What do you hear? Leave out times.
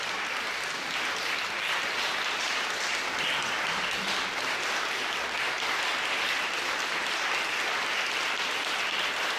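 Audience applauding.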